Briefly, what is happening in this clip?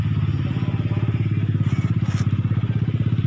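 A small engine idling steadily, with a fast, even low pulse.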